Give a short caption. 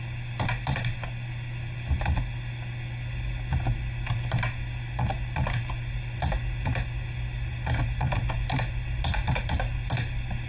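Typing on a computer keyboard: irregular runs of keystroke clicks with short pauses between them, over a low steady hum.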